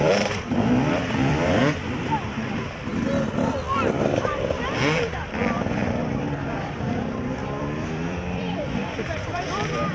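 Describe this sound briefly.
Off-road dirt bike engines revving up and down repeatedly as riders ride a ramp and hop over log obstacles, with voices in the background.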